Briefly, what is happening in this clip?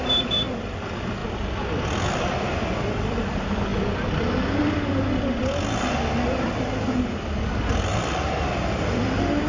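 John Deere farm tractors' diesel engines running as the tractors drive slowly past one after another, with voices alongside.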